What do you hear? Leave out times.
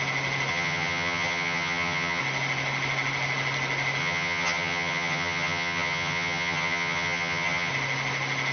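Dual-action (DA) sander running steadily on a car hood's paint and body filler, with a steady whine over a low hum.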